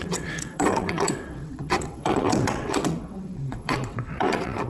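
Spanner clicking and scraping against a brass shower-valve fitting in a series of irregular sharp clicks, as a threaded joint sealed with PTFE tape is tightened.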